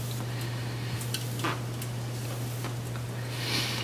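Fly line being drawn through a towel by hand: soft rubbing with a few faint clicks, over a steady low hum.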